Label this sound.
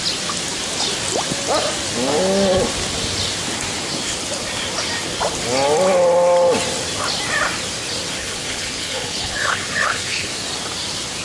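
animal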